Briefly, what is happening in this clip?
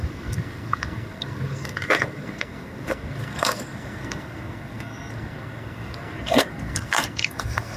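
Handling noise from a handheld phone: a few scattered sharp clicks and crackles over a faint low background hum.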